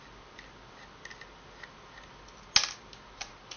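Small clicks and taps from unscrewing and handling a laptop hard drive's metal caddy with a Phillips screwdriver: faint ticks at first, then a sharp click about two and a half seconds in and a few more clicks near the end.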